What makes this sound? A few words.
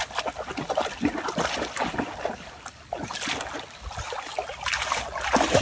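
dog splashing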